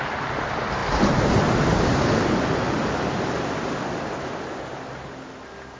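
Sea waves breaking on a pebble and rock shore: one wave swells to a peak about a second in with a bright hiss, then fades slowly as the water washes back.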